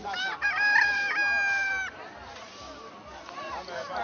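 A rooster crowing once, a long call lasting about two seconds that breaks off sharply.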